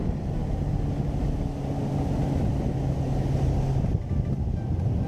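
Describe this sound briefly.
Small fishing boat's outboard motor running steadily under way, with wind buffeting the microphone and water rushing along the hull.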